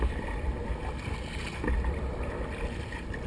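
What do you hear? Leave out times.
Sea water splashing and lapping around a plastic sit-on-top kayak as the paddle blades dip in stroke after stroke, over a steady rush of wind and water.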